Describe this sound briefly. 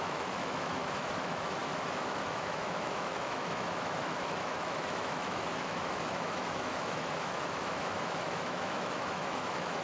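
An MR-63 rubber-tyred metro car running at speed through a tunnel, heard from inside the car: a steady, loud rumble of tyres and running gear.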